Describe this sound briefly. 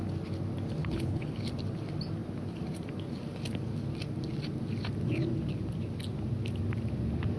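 Domestic cat biting and chewing fresh cat grass: irregular small crisp clicks as blades are bitten off and chewed. A steady low hum runs underneath.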